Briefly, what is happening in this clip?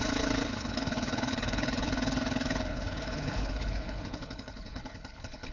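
Honda NX650 Dominator's single-cylinder four-stroke engine running steadily.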